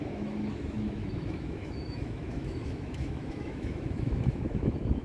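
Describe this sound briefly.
Street traffic noise: a steady low rumble of passing motorbikes, with a few faint brief higher tones over it.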